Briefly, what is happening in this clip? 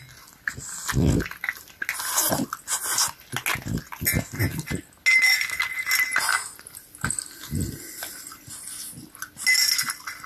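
Small dogs licking and eating dry kibble from a stainless steel bowl: irregular wet smacks and crunches, with several ringing clinks of the metal bowl.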